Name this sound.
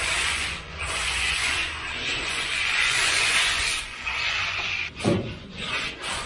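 concrete trowel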